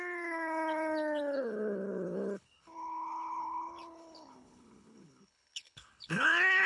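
Domestic cat yowling in a fight standoff with another cat: long, drawn-out threatening yowls, each held on one pitch and then sliding lower. Three yowls, with a short break before the third and loudest one near the end.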